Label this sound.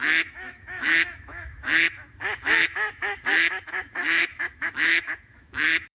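zebra, ducks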